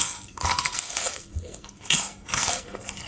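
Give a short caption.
Close-miked ASMR eating sounds: a person biting, crunching and chewing candy.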